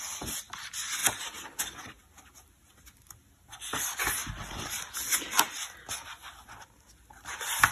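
Pages of a large picture book being turned by hand: faint paper rustling and sliding with soft taps, in three bouts.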